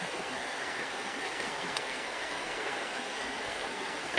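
Creek running steadily, with two short knocks near the end.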